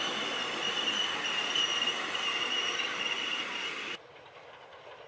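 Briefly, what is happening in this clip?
Class 19D steam locomotive and its train passing close by, its noise giving way to the coaches rolling past with wheels clacking over the rail joints.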